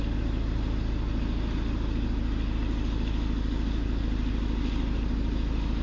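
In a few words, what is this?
bulldozer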